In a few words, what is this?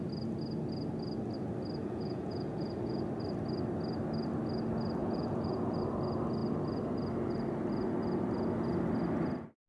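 cricket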